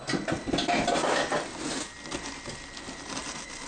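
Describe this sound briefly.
Traxxas TRX-4M micro RC crawler climbing rough, hard foam rock: its tyres crackle and scrape over the surface.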